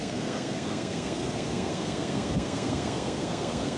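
Ocean surf breaking and washing up a sandy beach, a steady rush of water. A single brief thump sounds a little past halfway.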